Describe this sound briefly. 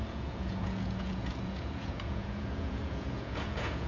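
A few sharp metallic clicks and taps of hand tools working on the engine's crankshaft and connecting rods, over a steady low hum.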